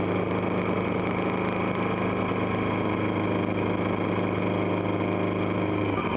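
Motorcycle engine running at a steady cruise with a constant low note, under a haze of wind and road noise; the engine note shifts slightly near the end.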